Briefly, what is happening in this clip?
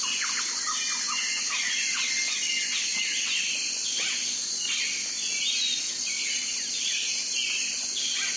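A dense chorus of many songbirds chirping and singing without pause, over a steady high-pitched drone.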